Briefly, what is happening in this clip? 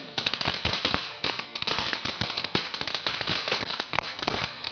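Ground-level consumer fireworks going off: a dense, rapid crackle of many small pops that keeps up without a break.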